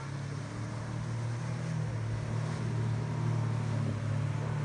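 Outboard motorboat at speed: a steady low engine drone with rushing wake water and wind. It grows louder as the boat passes close and falls away near the end.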